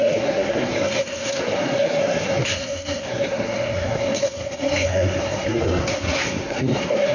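Stick (shielded metal arc) welding on thin-walled 3x3 cm square hollow steel: a steady crackling sizzle of the arc, with a steady hum under it. The crackle surges briefly about every second and a half, as the thin wall is welded by building up the bead in stacked layers.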